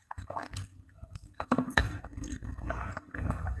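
A person chewing a mouthful of rice eaten by hand, a run of irregular short wet clicks and smacks from the mouth.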